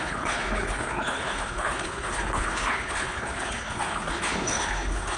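Celluloid-style plastic table tennis balls clicking off paddles and tabletops, many irregular sharp ticks from play on several tables at once.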